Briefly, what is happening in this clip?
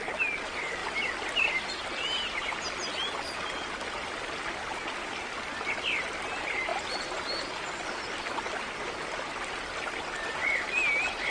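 Stream running steadily, with short bird chirps scattered through it.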